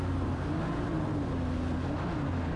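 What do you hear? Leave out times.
Small boat's motor running steadily under way, its pitch wavering a little, over the rush of the boat's wake water.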